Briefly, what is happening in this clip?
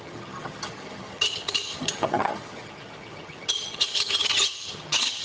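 Small rusty steel sockets being dropped into a glass jar one or a few at a time, clinking against the glass and against the sockets already inside, in irregular clusters of sharp clinks with short pauses between.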